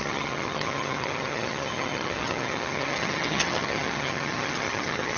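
Dump truck driving along a narrow paved road: steady engine and road noise, with one sharp knock a little past the middle.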